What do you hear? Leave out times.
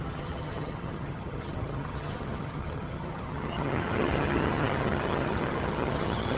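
Ocean surf washing in steady noise that swells in slow surges, with wind on the microphone.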